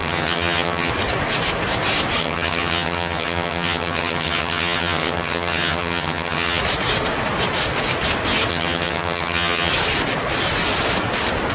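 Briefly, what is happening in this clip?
Steady rush of wind buffeting the microphone of a camera mounted outside a light aircraft in flight.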